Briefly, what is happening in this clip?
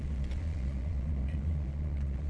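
A car's engine and tyres heard from inside the cabin while driving on a wet road: a steady low rumble.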